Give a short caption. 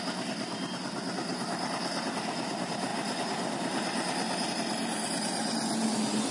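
WDP-3A diesel locomotive, an ALCO-engined type, chugging as the passenger train approaches.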